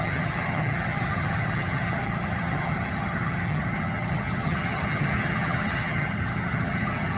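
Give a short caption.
John Deere combine harvester working in wheat: a steady engine and threshing drone with a low hum, getting a little louder as it comes closer.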